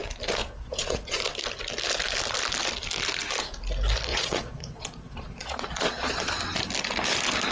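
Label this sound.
DVD case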